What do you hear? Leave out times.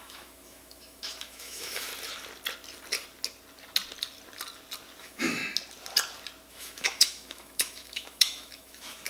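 Close-up eating sounds: someone biting and chewing sauce-coated corn on the cob, with irregular wet clicks and lip smacks.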